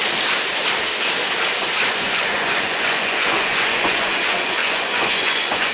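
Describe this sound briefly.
Hornby OO gauge live steam model locomotive running.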